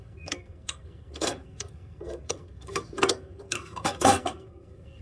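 Irregular metal clicks, taps and clinks as a planer knife is handled and fitted into the blade holder of a Delta TP300 portable planer, with the loudest knocks about three and a half seconds in.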